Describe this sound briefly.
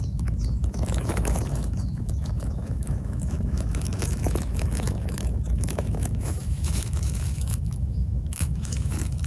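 Crackling, rustling and tearing of needle litter, twigs and moss as a hand reaches into the forest floor and picks a chanterelle mushroom.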